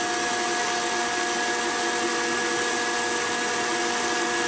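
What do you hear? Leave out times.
Electric mixer grinder with a steel jar running steadily, blending watermelon pulp into slush.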